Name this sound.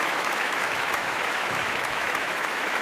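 applause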